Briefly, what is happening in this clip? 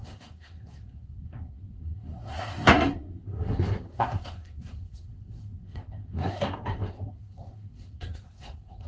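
Scattered knocks and clunks as weighing scales are taken out from under a model aircraft's wheels and the model is set down on the workbench.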